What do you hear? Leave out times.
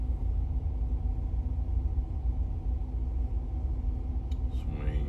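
Towboat's diesel engines running steadily, heard from the pilothouse as a low rumble with a steady hum.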